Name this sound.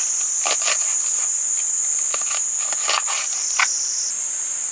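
insects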